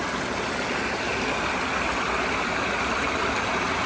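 Shallow creek water running over and around rocks close by, a steady even wash.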